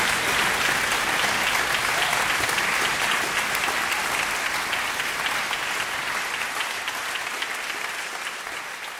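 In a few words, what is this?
applause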